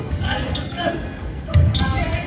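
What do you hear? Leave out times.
Basketball being dribbled and bouncing on a hardwood gym floor during play, a run of short low thuds, with players' and spectators' voices in the gym.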